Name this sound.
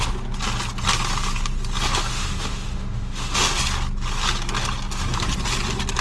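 paper bag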